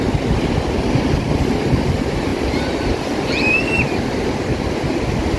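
Ocean surf breaking and washing up a sandy beach, a steady rushing with wind buffeting the microphone. A few short high chirps sound around two and a half to three and a half seconds in and again near the end.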